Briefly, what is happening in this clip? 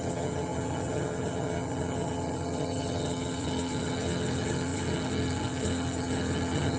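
Small engine-driven suction pump running steadily at a constant speed, pumping slurry from a biogas plant's outlet through a hose.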